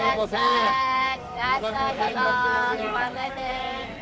Soundscapes > Urban
Ueno fishmarket (Tokyo)
Recorded in Ueno Fishmarket Tokyo 2015. With recorder Sony PCM D50 <3.
ambience, ambient, field-recording, fishmarket, japan, lively, market, people, taiko, tokyo, ueno